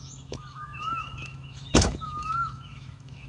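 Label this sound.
bird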